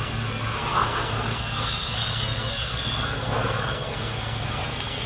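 Hawker Hurricane's Rolls-Royce Merlin V12 engine and propeller droning steadily as the fighter flies overhead.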